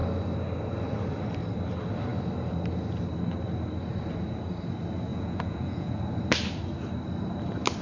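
Steady low rumbling background noise with a thin high whine, broken by two sharp cracks about a second apart near the end.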